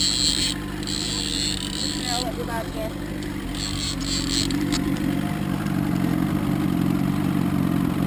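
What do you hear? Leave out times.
Outboard motor running steadily at trolling speed.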